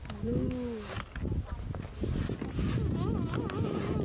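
A long modelling balloon being blown up by mouth, with hard puffs of breath forced into the rubber. A wavering, voice-like tone comes in near the end.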